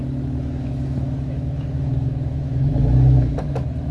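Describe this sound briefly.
Jeep Wrangler engine running at low speed as it crawls over rocks and roots.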